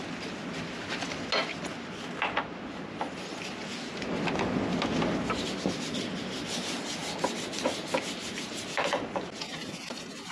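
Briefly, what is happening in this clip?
Hand tool undoing the front brake caliper bolts on a Ducati 999S fork leg: rubbing and scraping of the tool, with scattered sharp metallic clicks.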